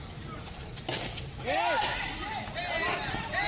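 Players shouting and calling on the field, loud rising-and-falling cries around one and a half seconds in and again near the end, with one sharp crack a little over half a second in.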